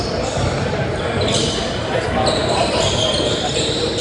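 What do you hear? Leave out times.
Basketball game in an echoing gymnasium: the ball bouncing on the hardwood floor amid players' indistinct shouts.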